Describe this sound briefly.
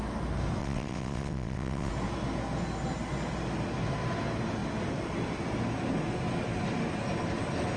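Steady rumble of Yokohama Municipal Subway Blue Line 3000-series trains echoing in the underground station.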